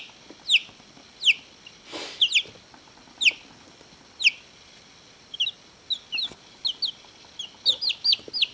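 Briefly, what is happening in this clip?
Baby chicks peeping.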